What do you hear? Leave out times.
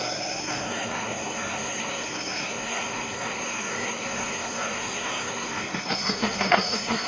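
The C11 steam tank locomotive pulling away from a station.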